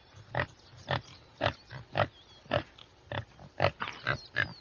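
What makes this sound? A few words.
antelope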